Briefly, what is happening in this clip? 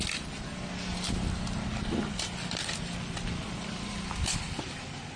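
Plastic wrapping on a parcel crinkling and crackling in scattered sharp crackles as hands handle it and start to open it, over a low steady background rumble.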